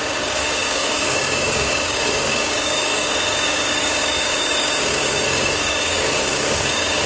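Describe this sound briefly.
Cordless drill running steadily, spinning a rubber-finger quail plucker while a scalded quail is held against the fingers to strip its feathers. The motor's whine holds one pitch.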